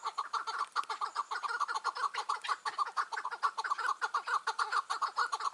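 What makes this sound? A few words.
partridge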